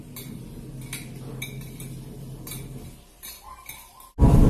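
Spoon and fork clinking and scraping against plates while instant fried noodles are mixed, a few sharp clinks at a time over a steady low hum. About half a second before the end a much louder sound cuts in suddenly.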